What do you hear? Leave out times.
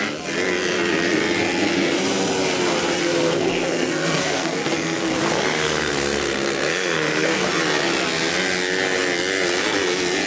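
Motocross dirt bike engines revving hard, the pitch rising and falling again and again as the throttle opens and closes.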